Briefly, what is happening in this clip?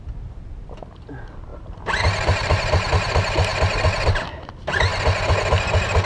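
Electric starter of a 2014 Yamaha WR450F cranking the single-cylinder four-stroke engine: a high whine over fast, even pulses.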